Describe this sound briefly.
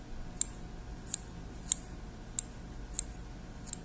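Small fly-tying scissors snipping spun deer hair on a fly in the vise.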